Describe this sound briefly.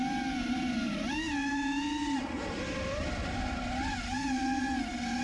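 FPV racing quadcopter's brushless motors and propellers whining, the pitch rising and falling with the throttle.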